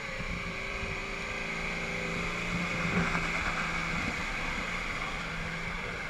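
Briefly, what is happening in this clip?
Nissan GQ Patrol 4WD driving up a muddy dirt track.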